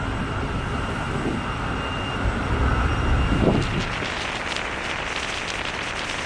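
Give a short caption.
Steady rushing noise of wind and sea on a ship under way.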